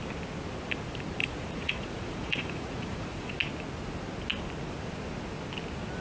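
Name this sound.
clicks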